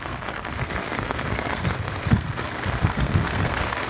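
Heavy rain falling steadily, with a few short low bumps.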